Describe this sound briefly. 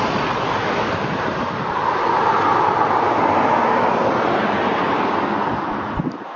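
Airbus A330-200 twin-jet engines on final approach and landing: a loud, steady jet noise that swells and eases in waves, mixed with wind rumbling on the microphone.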